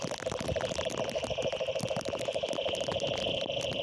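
Rain outdoors, with scattered drops tapping close by and a steady, rapidly pulsing chorus underneath.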